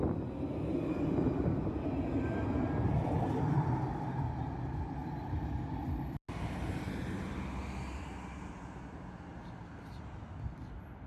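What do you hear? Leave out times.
Trams running by, heard in three short clips joined by abrupt cuts.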